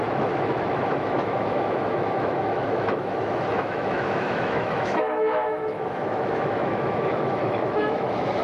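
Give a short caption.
EMD GP9 diesel-electric locomotive running under way, heard from inside its cab.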